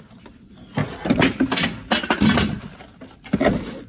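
A run of irregular metal knocks and rattles from a rusted steel lawnmower deck as the seized, grass-caked blade adapter under it is worked by hand. About six hits over some three seconds, starting about a second in.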